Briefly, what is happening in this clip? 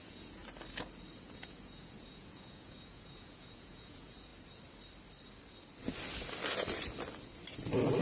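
Night insects chirping.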